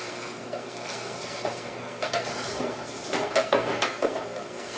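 Twin-gear juicer crushing leafy greens as they are pushed down the feed chute with a plunger: irregular crackling and clicking from the gears, with a few sharper knocks, over a faint steady motor hum.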